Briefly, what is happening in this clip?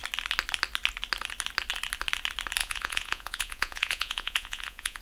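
Fast, continuous typing on an ai03 Polaris 60% mechanical keyboard with C3 Tangerine linear switches: a dense run of keystroke clacks.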